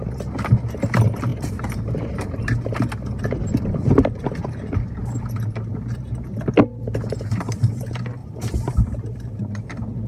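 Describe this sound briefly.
Toyota Tacoma pickup crawling along a rough dirt trail, heard from inside the cab: a steady low engine hum under frequent irregular knocks, clinks and rattles as the truck jolts over the uneven ground.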